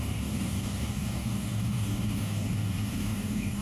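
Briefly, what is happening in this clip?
Car engine running steadily and loudly.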